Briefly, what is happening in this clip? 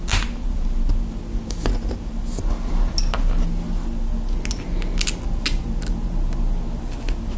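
Light, irregular clicks of wooden Honiton lace bobbins knocking together as they are handled on the lace pillow.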